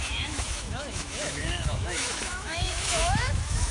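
Footsteps shuffling through a thick layer of dry fallen leaves, the leaves rustling with each step about once a second. Faint, indistinct voices of the walkers are heard under the rustling.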